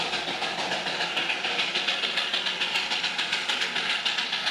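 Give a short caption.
Darjeeling Himalayan Railway 0-4-0 saddle-tank steam locomotive working, giving a steady, loud hissing rush of steam.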